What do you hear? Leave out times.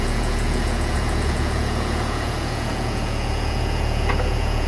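Steady low mechanical hum.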